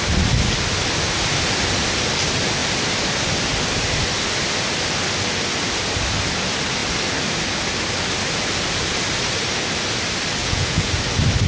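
Hurricane rain and wind as a steady, even hiss, with low gusty rumbles about half a second in and again near the end.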